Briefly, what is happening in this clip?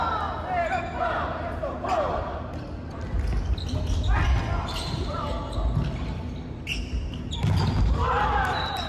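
Indoor volleyball rally: players' shouted calls, sharp slaps of the ball being hit and landing, and short high squeaks of shoes on the wooden floor, all echoing in a large gym.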